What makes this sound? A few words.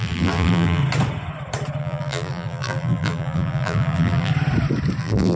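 motorcycle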